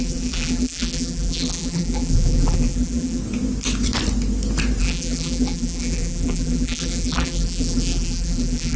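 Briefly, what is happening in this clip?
A knife cutting through dry, crumbly bar soap: irregular sharp crunches and cracks, some close together, over a faint steady hum.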